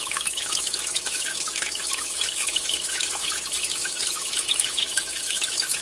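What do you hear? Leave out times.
Aquarium water trickling and bubbling steadily, a dense high patter of small splashes with no breaks.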